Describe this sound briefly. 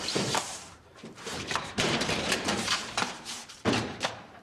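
Repeated loud bangs and thumps on a door, in several uneven runs of blows.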